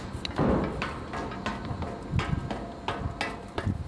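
Footsteps on a staircase: a quick, irregular run of hard knocks and taps, some ringing briefly, with two louder hits, one about half a second in and one past the middle.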